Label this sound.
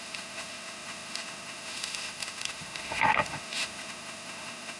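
footsteps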